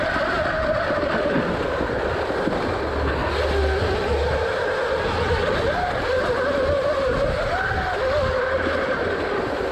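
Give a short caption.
Electric dirt bike's motor whining continuously, its pitch rising and falling as the bike speeds up and slows down, over a steady rumble.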